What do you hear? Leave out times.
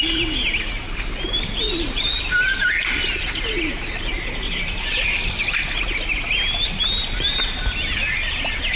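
A flock of small seed-eating songbirds chirping busily at a feeder, with many short overlapping chirps and trills.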